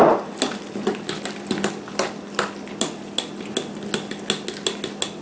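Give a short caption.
Metal fork clinking and scraping against a glass mixing bowl while stirring buttermilk into wet biscuit dough.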